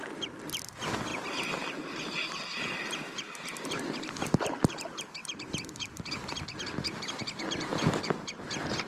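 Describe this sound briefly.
A spinning reel being cranked while a hooked Arctic char is played.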